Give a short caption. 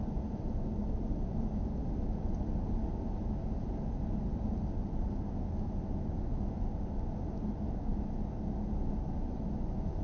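Steady, muffled low rumble of a car driving, heard from inside the vehicle: tyre and engine noise on a rain-wet road.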